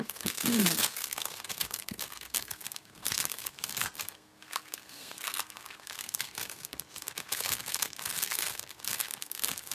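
Crinkling and rustling of packaging being handled, in dense irregular crackles.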